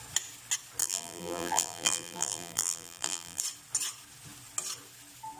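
A metal spatula stirring snails in the shell in a metal wok: sharp scrapes and clacks, two to three a second, over a faint sizzle of frying. The clacks stop near the end.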